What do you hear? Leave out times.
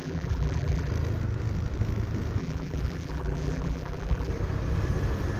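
Motorcycle engine running at a steady pitch under a rush of wind on the microphone.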